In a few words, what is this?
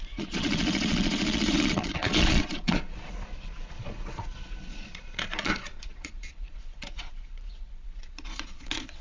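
sewing machine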